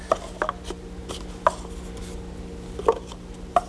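Paper cups set down one by one on a table: about six light, sharp taps spread unevenly through a few seconds, over a steady low electrical hum.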